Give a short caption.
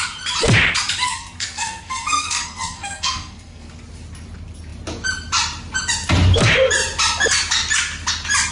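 Rapid series of sharp clicking and squeaking noises, repeated in runs through the stretch, made by the dodging players so the blindfolded seeker can hear where they are.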